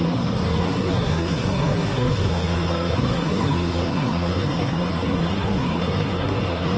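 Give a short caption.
John Deere 1600 wide-area mower's engine running steadily under load.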